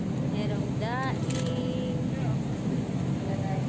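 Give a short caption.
Supermarket ambience: a steady low hum from the refrigerated display cases, with other shoppers' voices in the background.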